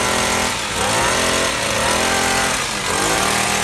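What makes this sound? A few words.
hedge trimmer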